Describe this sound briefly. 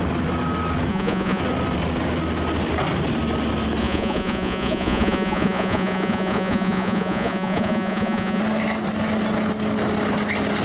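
A Mitsubishi Fuso dump truck's diesel engine running under load as its body tips.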